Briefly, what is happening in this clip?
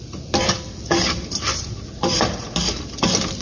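A wooden spoon stirring and scraping toasting long-grain rice in a nonstick skillet, the grains rattling against the pan over a faint sizzle of oil.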